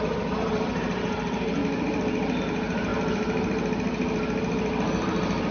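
Steady, unbroken drone of heavy kitchen machinery running.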